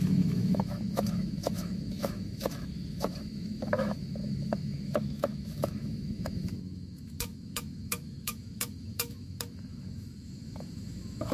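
A large knife chopping vegetable stalks on a plastic cutting board: scattered knocks, then a quick even run of sharp chops, about three a second, in the second half. Crickets or other insects keep up a steady high drone throughout.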